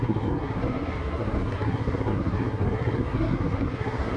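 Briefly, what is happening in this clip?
A vehicle engine running steadily at low trail speed, with small irregular knocks and rattles from driving over rough dirt track.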